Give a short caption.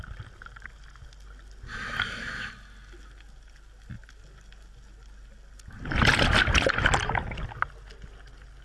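A scuba diver breathing through a regulator underwater.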